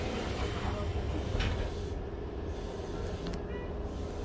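Inside a Keikyu 1500 series railcar standing at a station: a steady low rumble and hum from the car's onboard equipment, with one sharp click about three and a half seconds in.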